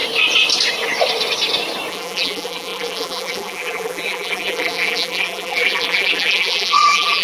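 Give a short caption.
A chorus of chirping insects and small birds: dense, rapid chirping that swells and fades in waves over a faint steady hum.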